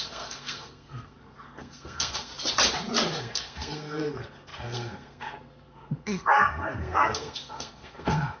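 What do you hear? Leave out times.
Two huskies vocalizing at each other in rough play: irregular barks and whiny yips, some sliding in pitch.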